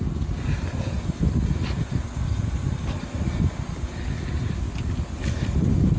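Low, uneven rumble of wind buffeting the microphone of a handheld camera on a moving bicycle, with road noise and a couple of faint clicks.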